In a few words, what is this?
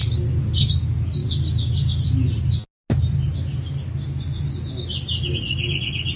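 birds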